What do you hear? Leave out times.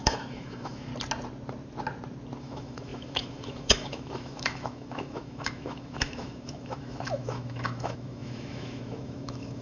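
Close-miked chewing of rubbery sea hare meat: a steady run of small wet clicks and smacks as the chewy flesh is worked between the teeth.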